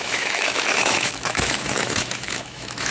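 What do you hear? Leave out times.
Hands crinkling and crumpling clear plastic wrap and packing paper while pulling them off a shipped parcel, a dense run of crackles.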